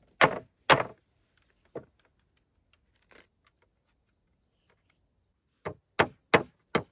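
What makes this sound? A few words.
chopping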